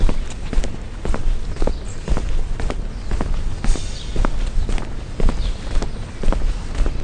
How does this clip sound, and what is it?
Sound effects > Human sounds and actions
Walking concrete pavement - 250607 06h29 Albi All. de la culture
Subject : Walking across All. De la culture from just the crossing of the theatre to the public toilets. Date YMD : 2025 06 07 (Saturday). Early morning. Time = 06h29 Location : Albi 81000 Tarn Occitanie France. Hardware : Tascam FR-AV2, Rode NT5 with WS8 windshield. Had a pouch with the recorder, cables up my sleeve and mic in hand. Weather : Grey sky. Little to no wind, comfy temperature. Processing : Trimmed in Audacity. Other edits like filter, denoise etc… In the sound’s metadata. Notes : An early morning sound exploration trip. I heard a traffic light button a few days earlier and wanted to record it in a calmer environment.
2025, 81000, Albi, City, Early, Early-morning, France, FR-AV2, hand-held, handheld, Mono, morning, NT5, Occitanie, Outdoor, Rode, Saturday, Single-mic-mono, Tarn, Tascam, urbain, Wind-cover, WS8